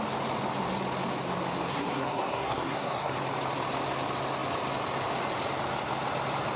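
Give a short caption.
Diesel truck engine idling steadily: a constant low hum under an even hiss.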